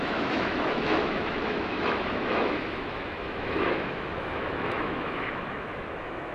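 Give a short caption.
Airbus A350 airliner on final approach.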